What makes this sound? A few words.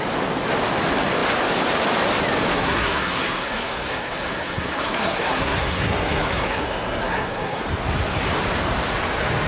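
ocean waves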